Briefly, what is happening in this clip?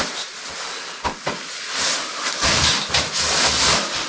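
Close handling noise: irregular rustling with scattered clicks, knocks and low thumps, as of gear, bags and a phone being handled.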